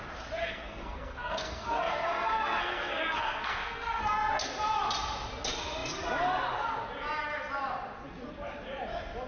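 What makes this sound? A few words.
sword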